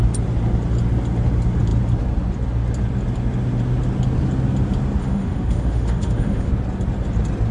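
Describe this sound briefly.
Engine and road noise inside a moving Ford's cabin: a steady low drone with road rumble, and small light clicks and rattles scattered throughout.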